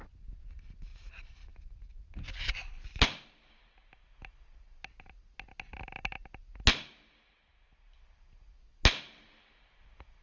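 Smith & Wesson M&P 2.0 semi-automatic pistol fired three single, deliberate shots, each a sharp crack with a brief echo: the first about three seconds in, then two more a few seconds apart. Rustling and handling noise comes before the first shot.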